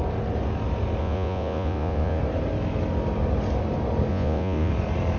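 A steady low drone of distant engine noise, unchanging throughout, with a few faint clicks.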